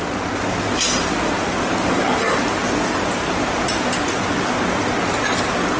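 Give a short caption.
A few light metal clinks of kitchen tongs against a small steel cup and steel pan.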